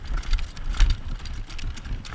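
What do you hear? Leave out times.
Downhill mountain bike ridden fast over a dirt trail: a low rumble of tyres and wind, with frequent rattling clicks and knocks from the bike over bumps.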